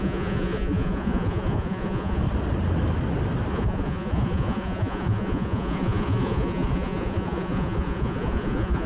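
Street traffic noise: cars passing close by on a city street, a steady low rumble.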